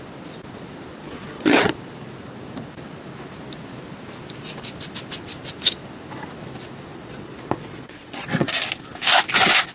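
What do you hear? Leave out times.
Bicycle hub servicing by hand: intermittent bursts of small clicks, scrapes and rustling from parts and tools being handled.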